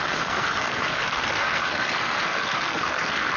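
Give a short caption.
Yamaha R15 V3's 155 cc single-cylinder engine running flat out near its top speed, around 134 to 142 km/h, under a steady loud rush of wind on the microphone.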